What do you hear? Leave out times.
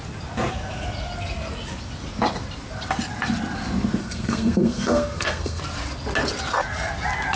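Kitchen utensils knocking and clinking against pots and dishes in a series of short, separate knocks, with a rooster crowing in the background.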